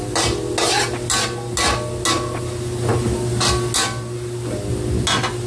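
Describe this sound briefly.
Metal spatula scraping and knocking against an aluminium wok in quick repeated strokes, stirring minced garlic as it sizzles in hot oil. The garlic is browning, near golden brown.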